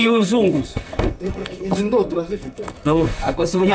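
A man's voice talking, broken by a sharp knock about a second in and a lighter one about two seconds in, from a cardboard box and its packed speaker set being handled.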